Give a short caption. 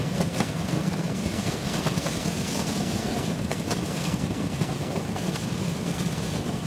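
Passenger train running along the line, heard from on board: a steady rumble of wheels on the rails, with scattered sharp clicks as the wheels pass over rail joints.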